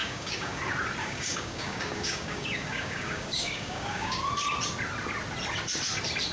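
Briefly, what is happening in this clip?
Budgerigars chattering: a continuous run of faint short chirps and warbles.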